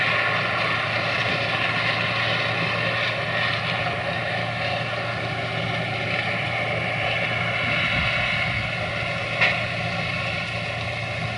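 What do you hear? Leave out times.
UTB Universal U650 tractor's diesel engine running steadily, driving a trailed forage harvester as it chops standing maize.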